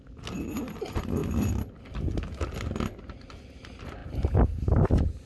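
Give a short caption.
Red tape being ripped off plastic sheeting.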